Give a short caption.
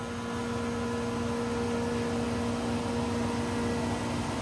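1983 Whirlpool heat pump outdoor unit running with a steady compressor and fan hum.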